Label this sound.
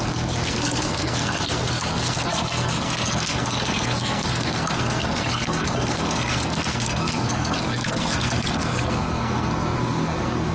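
liquid pouring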